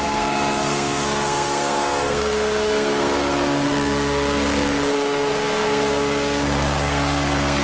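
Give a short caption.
Loud, heavily distorted sustained drone made of many steady stacked tones.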